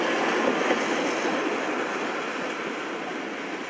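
Passenger coaches of a diesel-hauled train rolling away along the track, a steady rolling rumble that slowly fades as the tail of the train recedes, with a couple of faint knocks.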